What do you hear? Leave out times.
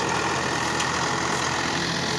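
Farmtrac 60 tractor's diesel engine running steadily under load as the Maschio mulcher behind it shreds straw stubble.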